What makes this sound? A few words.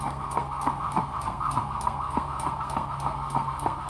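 jump rope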